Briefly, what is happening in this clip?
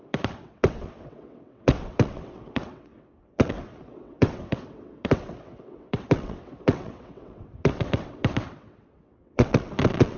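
A 144-shot, 25 mm fireworks compound cake (Pyrocentury El Señor) firing shell after shell.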